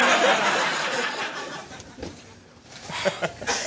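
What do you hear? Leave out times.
Studio audience laughing.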